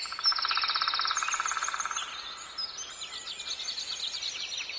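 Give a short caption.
Loud, steady rushing of white water tumbling down a rocky stream.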